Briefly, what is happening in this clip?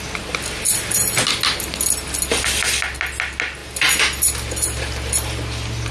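Scattered clicks and light metallic clinks over a low steady hum.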